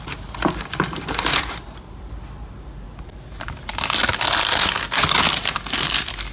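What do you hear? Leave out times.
Brown kraft paper and a clear plastic sticker sleeve crinkling and rustling under hands as small stationery items are packed into a paper-filled box.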